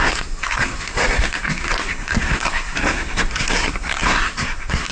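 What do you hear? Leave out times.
Footsteps crunching on loose, freshly graded dirt and dry pine needles, a steady run of irregular crunches and scuffs as a person walks down a trail.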